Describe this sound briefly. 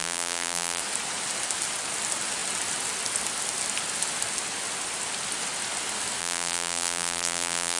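Steady rain falling, with many individual drops ticking close by.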